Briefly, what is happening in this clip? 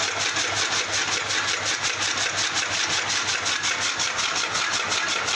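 Electric-motor-driven chaff cutter running, its flywheel blades chopping green fodder in a rapid, even rhythm over a steady machine noise.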